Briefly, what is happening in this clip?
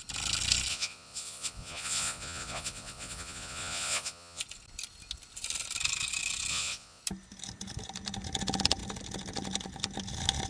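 Hand ratchet wrench clicking in spurts as 9/16 bolts are backed out of the fuel tank's strap brackets, with metal scraping and loose bolts and tools rattling.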